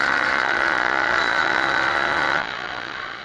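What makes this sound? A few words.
drift car engine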